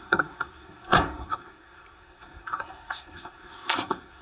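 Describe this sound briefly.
Irregular clicks and taps with a few sharp knocks: a flathead screwdriver and hands working small metal keeper washers onto a new windshield washer pump's plastic housing.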